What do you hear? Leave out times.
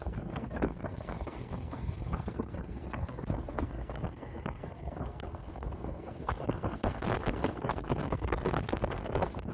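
Speedboat running at speed, its Mercury outboard motor heard under heavy wind buffeting on the microphone and rushing water.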